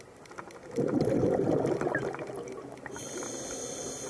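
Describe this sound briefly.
Scuba diver breathing through a regulator underwater.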